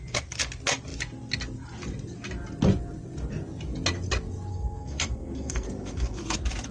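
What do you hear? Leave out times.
Blue plastic tape dispenser being handled and a roll of clear tape fitted onto it: irregular light clicks and taps of plastic.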